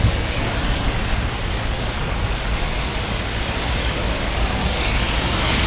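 Heavy monsoon rain pouring steadily, a sudden tropical downpour, getting louder near the end.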